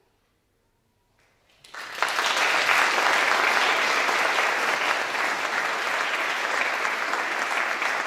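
An audience applauding: after a hush of about two seconds, clapping breaks out and carries on steadily.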